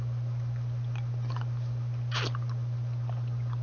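Mouth sounds of a hard-candy lollipop being sucked and licked: small wet clicks, with one louder, brief noise about two and a half seconds in. A steady low electrical hum runs underneath.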